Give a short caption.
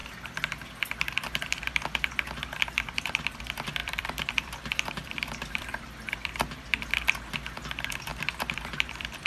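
Fast, continuous typing on a mechanical keyboard in a 3D-printed PLA case, fitted with lubed Tecsee Carrot switches and XMI keycaps.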